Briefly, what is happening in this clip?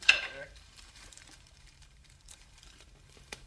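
Black plastic sheeting crinkling as a plastic plate and a caulking gun of silicone are handled on it.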